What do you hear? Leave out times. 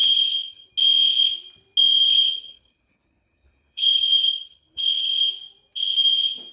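EST Genesis fire alarm horn sounding in the temporal-three evacuation pattern.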